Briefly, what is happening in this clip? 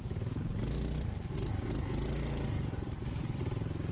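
Small single-cylinder mini bike engine running under throttle off-road, with dry leaves crunching under the tires.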